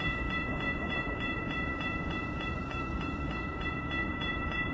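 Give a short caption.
Railway level-crossing warning bell ringing steadily while the crossing is active, over a steady low rumble.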